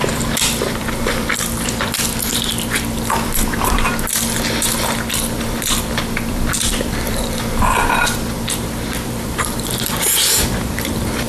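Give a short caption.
Close-up eating sounds: a metal spoon and chopsticks clinking and scraping against a ceramic rice bowl in irregular light taps, with chewing between.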